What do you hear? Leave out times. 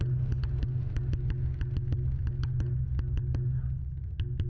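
Leaf Audio Microphonic Sound Box played by hand: fingers tap and scrape its contact-miked ridged sliders and pad, making rapid, irregular clicks over a steady low drone from its effects, with a higher tone stepping up and down.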